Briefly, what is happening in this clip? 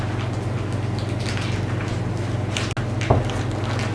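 Handling noise as sponge-cake slabs are set upright on a foil-covered board.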